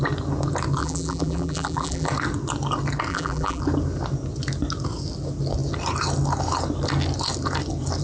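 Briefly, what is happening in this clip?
Close-miked chewing of marshmallows: wet mouth sounds with many small clicks and smacks, irregular and spread throughout, over a low steady hum.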